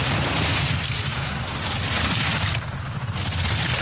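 Four-man bobsleigh running down an ice track at about 115–120 km/h: a steady, loud low rumble of the sled's runners on the ice, with a hiss above it.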